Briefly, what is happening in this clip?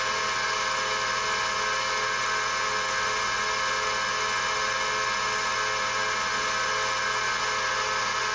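Tsugami BS32C Mark II CNC Swiss-type lathe running: a steady machine whine of several tones, with a fast pulsing hum underneath, that does not change.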